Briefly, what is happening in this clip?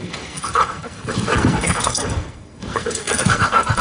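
Giant schnauzer panting close to the microphone, in several bouts of rapid breaths with short pauses between.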